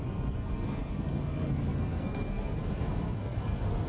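Airbus A320 on its takeoff roll, heard from the flight deck: a loud, steady rumble of the engines at thrust and the wheels on the runway, with a faint high steady tone above it.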